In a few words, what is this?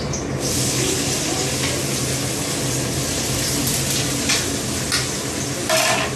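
frying vegetables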